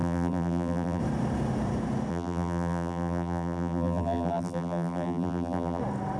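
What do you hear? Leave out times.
Chevrolet Camaro SS 1LE's 6.2-litre V8 heard from inside the cabin, pulling steadily at part throttle in fourth gear with road and wind noise.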